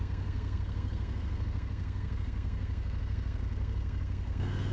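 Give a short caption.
KTM parallel-twin adventure motorcycle engine running under way, with wind rushing past.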